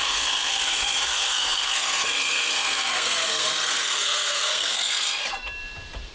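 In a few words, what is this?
circular saw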